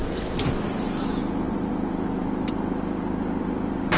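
A BMW car driving, heard from inside the cabin: a steady low engine and road hum, with a few faint ticks.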